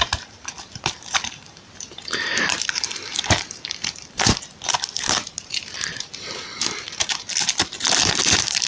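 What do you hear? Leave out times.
Clear plastic shrink-wrap being crinkled and torn off a DVD box set.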